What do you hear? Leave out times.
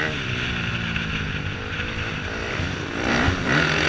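Dirt bike engine running hard, its note rising and falling repeatedly as the rider throttles on and off along a motocross track.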